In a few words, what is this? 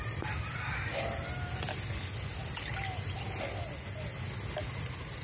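insects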